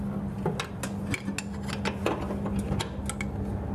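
A steel spanner clinking and ticking against the nut holding the Ford Model T's timer arm as it is fitted and tightened: a dozen or so sharp, irregular metal clicks over a steady low hum.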